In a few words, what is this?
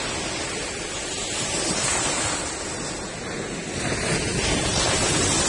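ocean waves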